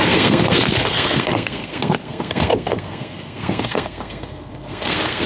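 Work on a car's plastic wheel-arch liner: a burst of rustling in the first second, then a few sharp clicks and knocks as the liner and its fixings are handled and pushed into place.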